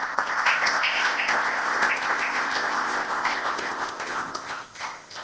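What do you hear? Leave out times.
Audience applauding.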